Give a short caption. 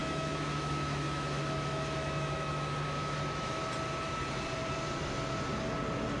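Case IH tractor engine running steadily while pulling a seed drill sowing maize.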